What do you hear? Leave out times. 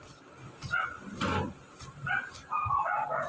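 Kitchen knife chopping garlic cloves on a wooden cutting board: irregular knocks of the blade on the wood.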